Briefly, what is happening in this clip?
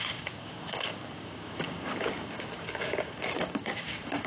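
Handling sounds of items being packed into a hard plastic pistol case and the lid being shut: a scatter of light plastic clicks and knocks.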